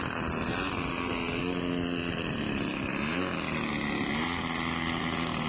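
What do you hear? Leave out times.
DLE-55 single-cylinder two-stroke gas engine with stock muffler, spinning a Vess 23A propeller on a giant-scale RC aerobatic biplane in flight. The engine runs steadily, its pitch dipping and rising again and again as the throttle is worked to hold hovers and pass low. It grows louder as the plane comes closer.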